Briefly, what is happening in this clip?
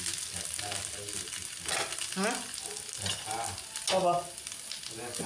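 Fried rice sizzling in a hot wok, with a metal spatula scraping and clicking against the pan as the rice is stirred.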